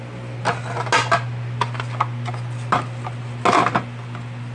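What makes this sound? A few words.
food processor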